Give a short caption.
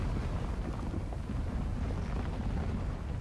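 Steady low rumble of a volcanic eruption, with scattered sharp crackles and pops from the flowing lava.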